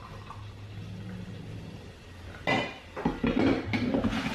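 A glass coffee carafe being set back into a drip coffee maker. It is quiet at first, then there is one sharp clank a bit over halfway through, followed by several lighter knocks and clinks.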